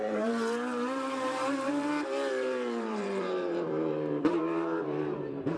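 Rally car's engine held at high revs, its pitch wavering up and down and then dropping lower. There is a sharp crack about four and a half seconds in.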